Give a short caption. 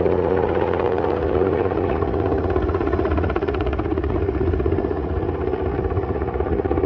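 Sikorsky helicopter flying with a load slung beneath it on a long cable.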